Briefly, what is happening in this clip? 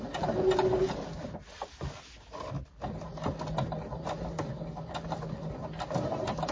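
Brother domestic sewing machine running slowly, sewing a long basting stitch through waterproof canvas and zipper tape. It runs in several stretches with short stops between them.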